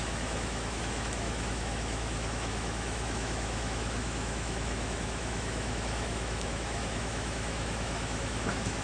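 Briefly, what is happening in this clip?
Fishing boat's engine running steadily at a constant speed, a low droning hum.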